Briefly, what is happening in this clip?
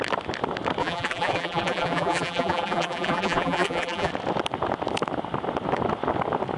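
Steady rush of storm wind and rain, with gusts crackling against the microphone.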